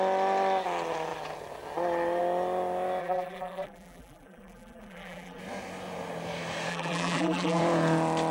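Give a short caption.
Rally car engine revving high on a gravel special stage.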